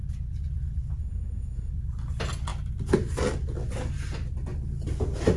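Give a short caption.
Light knocks and clicks of a creamer and sugar set and its box being handled, about half a dozen scattered through.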